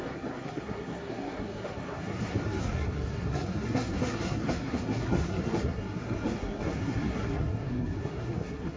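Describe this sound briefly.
Express passenger train's coach wheels clattering over the rail joints as the train pulls out and gathers speed, heard from an open coach doorway.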